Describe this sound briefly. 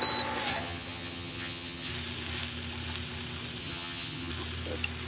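Rehydrated soy curls sizzling in a frying pan as a spatula stirs and scrapes them.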